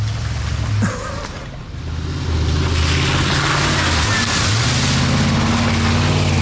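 Willys jeep engine pulling under load off-road, revving up in two steps, a couple of seconds in and again about halfway, then holding steady. A rush of splashing water and mud runs through the middle.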